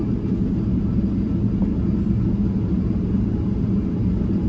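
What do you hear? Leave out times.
Steady low cabin rumble of a Boeing 777-300ER taxiing after landing, its GE90 engines at idle, heard from inside the passenger cabin, with a few faint clicks.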